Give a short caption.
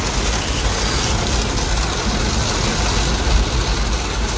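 Heavy rain falling on the roof and sunroof of a Starex camper van, heard from inside the cabin, with a steady low rumble of strong wind buffeting the van.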